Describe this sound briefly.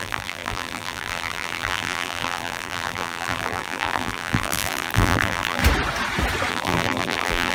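Footsteps of a hiker on a dirt trail and a wooden footbridge, with a few sharp footfalls.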